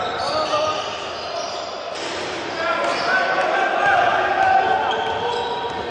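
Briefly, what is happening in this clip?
Live basketball in a gym hall: the ball bounces on the hardwood court, sneakers squeak with short, high, flat-pitched chirps, and players' voices echo in the hall.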